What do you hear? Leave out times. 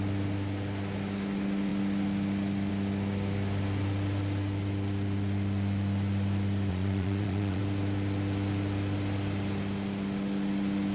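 Propeller-driven light aircraft running steadily in cruise, heard from inside the cockpit: a constant deep engine hum over a rushing hiss, wavering slightly a few times.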